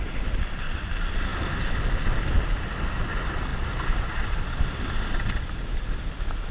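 Wind rushing over the camera microphone of a downhill skier, with the steady hiss of skis sliding and scraping on packed snow.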